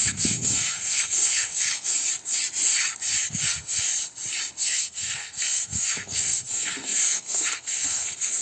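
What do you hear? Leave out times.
Stiff plastic hand brush scrubbing a wet wool carpet in quick, even back-and-forth strokes.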